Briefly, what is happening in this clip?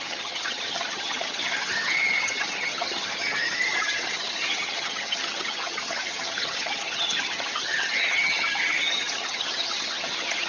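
Steady trickle of running water, with short bird chirps now and then over it.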